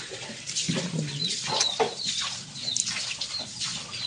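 Chickens clucking, with short high chirps now and then.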